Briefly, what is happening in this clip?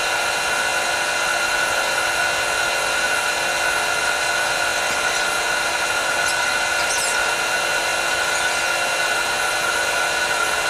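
Machinery running with a steady, unchanging whine made of many fixed tones, with a few faint clicks over it.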